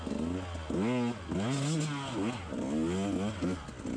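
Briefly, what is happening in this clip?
KTM 150 XC-W two-stroke single-cylinder enduro engine under changing throttle.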